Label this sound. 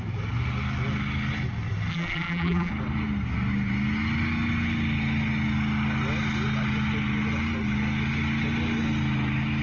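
truck engine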